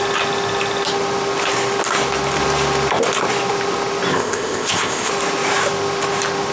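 Keys being pressed on an IBM ThinkPad 600E's keyboard: a dozen or so scattered clicks at irregular spacing, over a faint steady hum.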